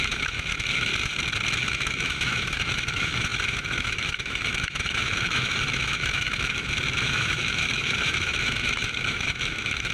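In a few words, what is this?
wind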